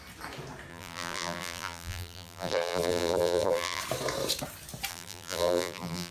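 Pug eating from a food bowl on a tiled floor: the bowl knocking and scraping, and kibble being eaten. It is quiet with small clicks at first, loudest about three seconds in, with a shorter burst near the end.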